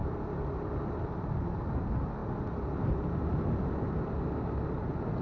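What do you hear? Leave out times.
Motorcycle engine running steadily while riding along a road, with wind and road noise over the microphone.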